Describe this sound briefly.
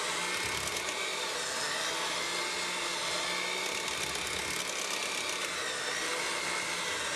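Electric hand mixer starting up suddenly and whipping a thick cream soap paste in a crock.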